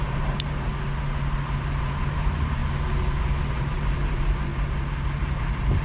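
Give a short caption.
Car driving: steady engine and road noise with a low hum.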